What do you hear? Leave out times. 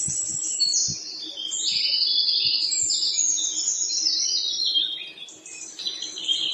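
Songbirds chirping and trilling in a busy, continuous chorus of high, quick notes.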